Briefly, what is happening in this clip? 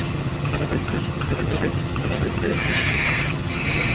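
Fine steel nib of a fountain pen scratching lightly across paper as it writes letters and test strokes, over a steady low hum, with a few light clicks. The pen is writing with its blind cap shut, so the ink flow is running dry.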